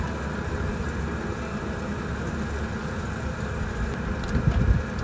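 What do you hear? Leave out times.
Light rain falling steadily, an even continuous hiss.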